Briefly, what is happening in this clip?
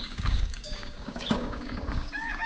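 A rooster crowing.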